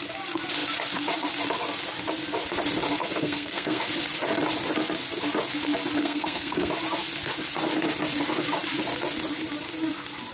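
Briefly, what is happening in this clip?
Shallots and garlic sizzling in hot oil in a nonstick frying pan, with frequent clicks and scrapes of a wooden spatula stirring against the pan.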